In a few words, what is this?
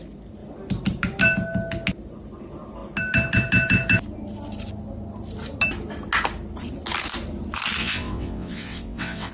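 spoon and bowl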